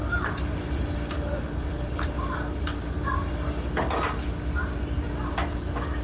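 Scattered light clicks and taps of kitchen utensils and dishes being handled, a few seconds apart, over a steady low hum.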